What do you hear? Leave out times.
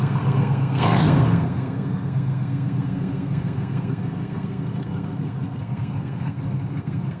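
1980 Ford F100's 302 V8 running steadily, heard from inside the cab.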